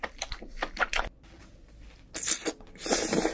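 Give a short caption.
Close-miked chewing of king crab and lobster meat, with crunching and wet mouth sounds.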